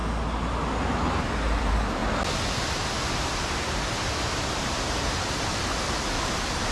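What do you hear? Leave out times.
Steady rush of river water pouring over rock ledges in a cascade, broken by a few brief silences.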